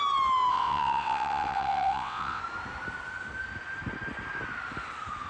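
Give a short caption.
Fire apparatus siren on wail.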